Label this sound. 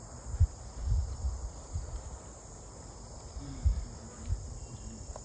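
insects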